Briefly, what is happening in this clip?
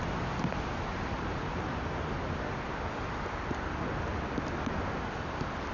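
Steady wash of road traffic from the wet highway below, with a few scattered sharp ticks.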